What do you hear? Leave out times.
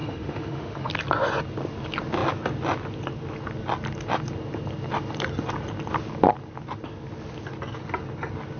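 Eating sounds: fingers squishing and mixing rice with mashed bhorta and dal on a plate, and mouthfuls being chewed, with sharp wet clicks and smacks scattered throughout.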